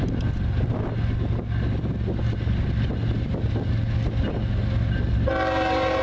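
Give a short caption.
Diesel locomotive horn on an approaching Norfolk Southern loaded train.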